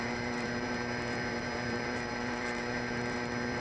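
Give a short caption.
Electric motor and propeller of a radio-controlled park-flyer plane, heard from on board: a steady whine of several stacked pitches over a continuous rush of noise.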